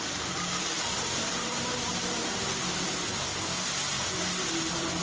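Fountain water jets spraying and falling back into the basin in a steady rushing hiss, with a low hum underneath.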